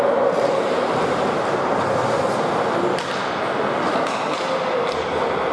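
Ice rink during a hockey game: steady noise of skates on the ice and distant voices, with several sharp clacks between about two and four and a half seconds in.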